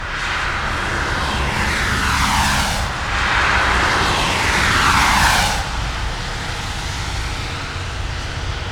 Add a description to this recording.
on top of Autobahn bridge, between Berlin Buch and Karow, sound of cars and vans on wet asphalt, (Sony PCM D50, DPA4060)